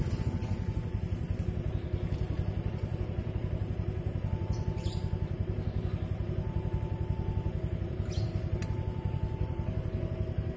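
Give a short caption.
Railway level-crossing warning alarm sounding while the barriers are down.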